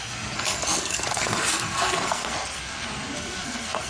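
Light metallic clicking and scraping from a hedge-trimmer cutter bar as its reciprocating blades are worked back and forth by hand.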